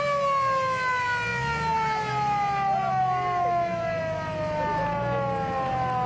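A loud, high-pitched whine that jumps up in pitch right at the start and then slides slowly and steadily down, over a low engine rumble.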